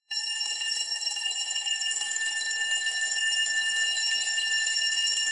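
Alarm clock bell ringing continuously in a fast, steady trill, starting about half a second in.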